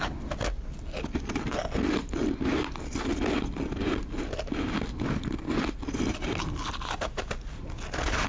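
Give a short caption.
Crunching and chewing of a snowball of refrozen powdery ice, frozen dry and powdery inside: rapid crisp crunches, bite after bite, with a few short pauses.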